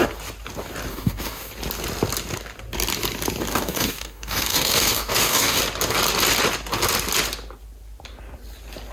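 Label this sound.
garment bag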